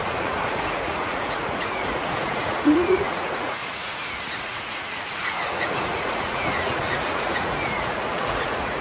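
Insects chirping, a short high chirp about once a second, over a steady rushing hiss.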